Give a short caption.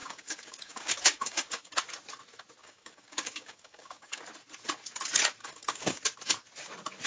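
Rapid, irregular clicking and clattering of plastic parts, sped up, as the bottom carriage of a Dyson DC40 vacuum cleaner, with its cogs and hose, is worked into place by hand.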